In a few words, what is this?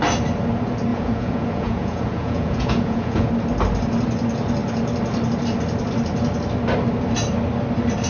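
whisk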